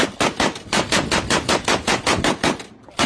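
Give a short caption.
Fully automatic drum-fed shotgun fire.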